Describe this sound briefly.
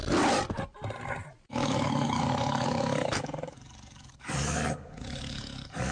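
Tigers roaring, a long series of loud roars one after another with short breaks between them.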